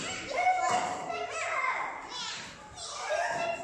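Young children's high voices, vocalizing without clear words.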